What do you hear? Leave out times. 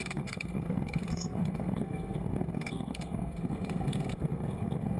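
Off-road vehicle driving along a rough dirt trail: steady engine and road noise, with occasional knocks and rattles.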